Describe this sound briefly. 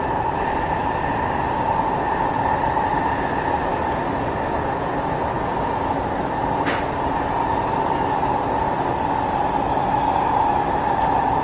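Kaohsiung MRT Red Line metro train running through its underground section, heard from inside the car: a steady rumble of wheels on track with a constant hum from the running gear, and a few faint clicks.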